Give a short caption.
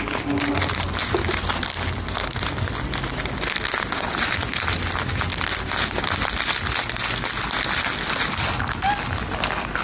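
Dense, irregular crackling and crinkling: many small sharp clicks close together, over a low steady hum.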